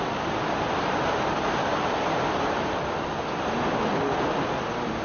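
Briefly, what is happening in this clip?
Rain falling steadily on the kitchen roof, an even, unbroken rushing noise.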